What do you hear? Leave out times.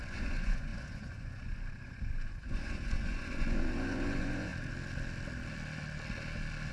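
Single-cylinder enduro motorcycle engine running under way at speed, its revs rising and falling, over a heavy low rumble of wind and track on the microphone.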